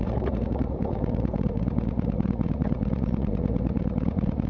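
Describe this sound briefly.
BMW R1200GS's boxer-twin engine running as the bike is ridden off-road over rough dirt and sand, with a few sharp knocks from the bike over the rocky ground.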